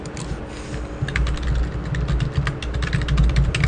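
Computer keyboard typing in quick runs of keystrokes, entering a username and password.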